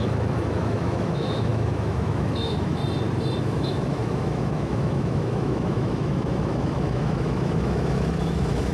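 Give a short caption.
A motorbike's engine runs steadily under way in road traffic.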